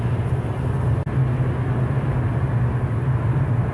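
Car cabin noise while driving at highway speed: a steady low hum of engine and tyres with road rumble over it, broken by a momentary dropout about a second in.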